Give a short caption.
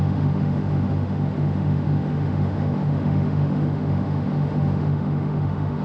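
Split air conditioner's compressor running in heat mode with a steady low hum, its fan cut out because the high-side refrigerant pressure has risen too far.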